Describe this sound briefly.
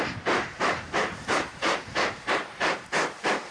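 Steam locomotive exhaust beats from a New South Wales 32 class.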